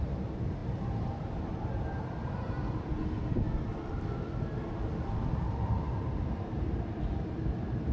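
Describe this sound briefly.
Walking ambience picked up by an action camera's microphone: a steady background murmur.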